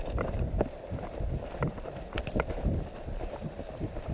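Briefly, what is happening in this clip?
Running footsteps thudding on a leaf-covered forest floor, heard from a head-mounted camera: a quick, continuous run of dull thuds.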